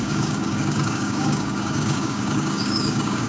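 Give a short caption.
Steady motor hum of a potter's wheel spinning while a clay pot is shaped on it.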